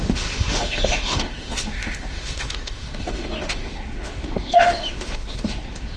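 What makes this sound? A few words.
bird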